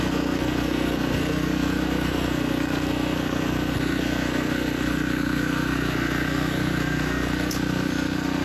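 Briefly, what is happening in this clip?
Honda UM2460 walk-behind grass cutter's engine running steadily.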